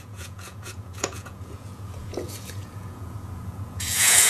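Small clicks and scrapes of a screwdriver working a potentiometer, then, about four seconds in, a short hiss of DeoxIT Fader F5 contact cleaner sprayed from an aerosol can through its straw into the bias pots.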